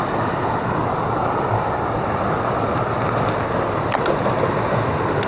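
Steady rush of water pouring over a small river weir. A sharp click cuts through about three and a half seconds in, with a fainter one over a second later.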